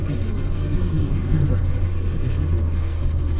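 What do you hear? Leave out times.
Radio news speech running throughout over a steady low drone.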